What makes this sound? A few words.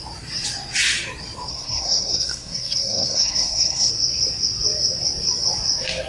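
insect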